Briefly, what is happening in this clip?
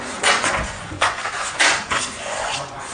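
Pages of a paperback picture book being flipped and pressed flat: several brief paper flaps and rustles, a few of them sharp.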